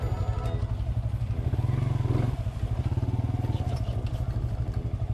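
Motorcycle engine running under way, a steady rumble with a brief surge in loudness about two seconds in.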